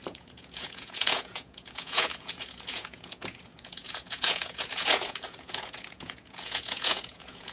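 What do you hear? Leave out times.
Trading-card packs and boxes being handled and unwrapped: plastic and foil wrapping crinkling and tearing in irregular bursts.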